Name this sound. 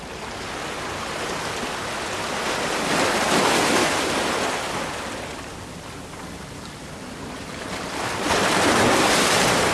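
sea waves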